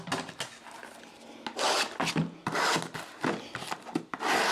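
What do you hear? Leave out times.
Plastic wrapping and cardboard of trading card boxes crinkling, tearing and scraping as the boxes are opened and handled by hand: irregular rustles.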